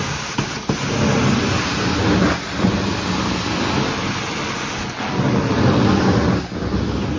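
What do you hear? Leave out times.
Carpet-cleaning extraction wand spraying and sucking water from the carpet through its vacuum hose: a steady rushing hiss that swells and dips with each stroke.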